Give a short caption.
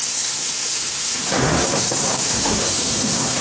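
Heavy rain with thunder.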